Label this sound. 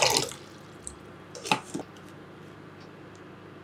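water tap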